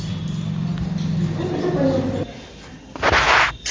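A low voice murmuring for about two and a half seconds, then a brief loud burst of noise a little after three seconds in.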